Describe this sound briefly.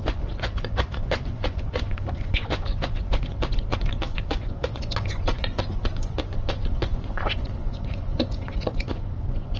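Close-miked chewing of a mouthful of sea grapes (Caulerpa lentillifera).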